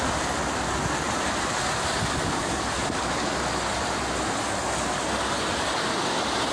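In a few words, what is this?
ocean waves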